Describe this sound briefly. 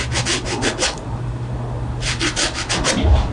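Paintbrush stroking water-soluble oil paint onto textured canvas.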